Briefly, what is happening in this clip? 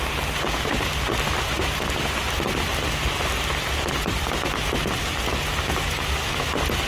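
Steady rain falling on the tree canopy: a constant hiss with many close, irregular drops ticking loudly.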